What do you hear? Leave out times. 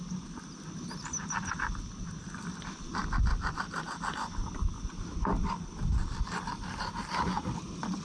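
Scattered scrapes and clicks of a knife working on small yellow bullhead catfish as they are cleaned, over a faint steady high chirring of insects.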